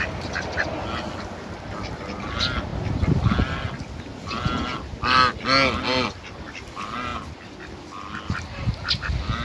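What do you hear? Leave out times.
Farmyard ducks and other waterfowl calling: short honking quacks in scattered clusters.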